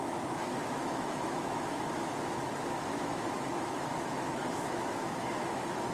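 Steady cabin noise of a Boeing 737-800 in flight, heard inside the passenger cabin: an even rush of airflow over the fuselage with the hum of its CFM56 turbofan engines.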